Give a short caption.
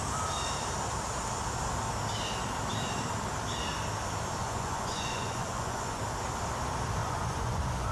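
Downy woodpecker giving short, sharp pik calls, about a dozen spaced irregularly, over a steady high insect drone and a low rumble.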